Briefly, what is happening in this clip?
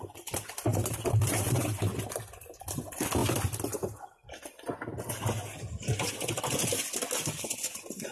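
Live fish flapping and splashing in shallow water inside a crowded net while hands grab them out: irregular wet slaps and splashes, some sharp and some in short noisy flurries.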